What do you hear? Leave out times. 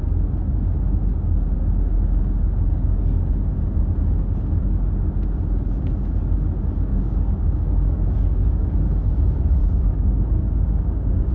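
Steady low rumble of road and engine noise heard inside a moving car's cabin, with a few faint knocks along the way.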